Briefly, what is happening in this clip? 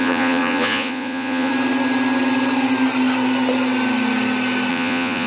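Vintage Hamilton Beach three-spindle milkshake mixer running, its motors giving a steady hum and whine, with a few sharp clicks.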